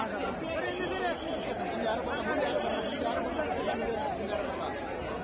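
A dense crowd of many voices shouting and talking over each other at once, steady and loud throughout.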